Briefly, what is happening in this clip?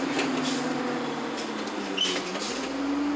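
Interior of a 1999 first-generation Nova Bus LFS transit bus under way.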